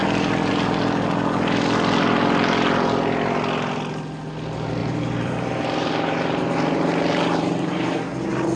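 Pitts Model 12 aerobatic biplane's radial engine and propeller running hard overhead, the drone rising and falling in pitch and loudness as the aircraft climbs vertically and tumbles, dipping briefly about halfway through.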